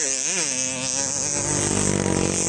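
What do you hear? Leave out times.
Small-engine race mopeds buzzing past one after another on a dirt track. Each engine note swells, rises and falls in pitch as it revs and goes by, several times over.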